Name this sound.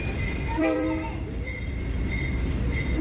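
train horn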